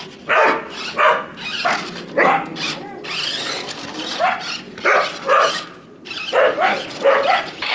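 Australian Shepherd barking over and over in short barks at uneven intervals, about a dozen in all. A steady high whirring noise comes in near the end.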